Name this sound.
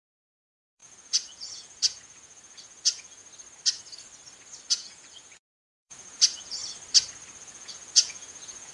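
blackbird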